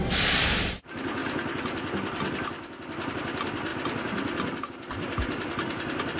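A small yellow plastic DC gear motor whirs steadily as it turns a toy cement mixer's drum, starting about a second in after a brief whoosh. The whirring dips slightly about halfway through and then stops abruptly.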